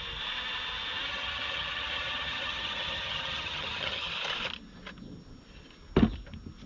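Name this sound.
impact driver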